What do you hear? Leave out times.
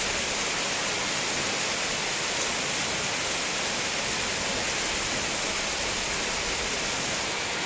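Steady heavy rain falling on coconut palms and broadleaf tree foliage.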